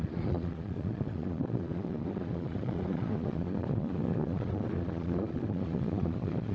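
Steady wind rushing and buffeting over the microphone, the kind heard on a fast ride down a toboggan run.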